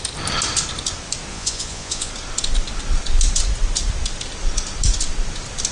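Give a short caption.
Typing on a computer keyboard.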